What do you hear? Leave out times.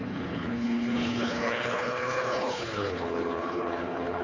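Racing motorcycle engine at high revs on a track.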